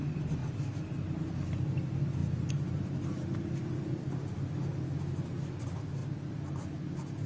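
Felt-tip marker scratching across paper as words are handwritten, over a steady low hum.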